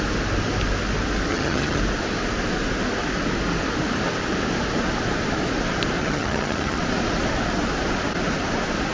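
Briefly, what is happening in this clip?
Steady rushing of a river, an even noise with no change in level.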